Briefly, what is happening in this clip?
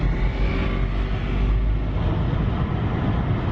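Steady road and engine noise inside the cabin of a moving shared taxi.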